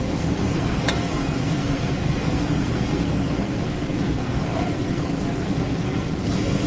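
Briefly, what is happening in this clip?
A steady low rumble of running machinery, even and unchanging throughout.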